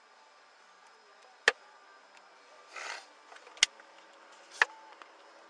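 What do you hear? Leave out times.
Three sharp knocks and a short rustle of handling close to a body-worn camera's microphone, over the steady hum of a patrol car's cabin.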